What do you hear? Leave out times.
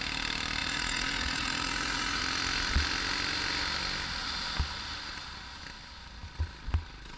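Briggs & Stratton LO206 single-cylinder four-stroke kart engine running at racing speed.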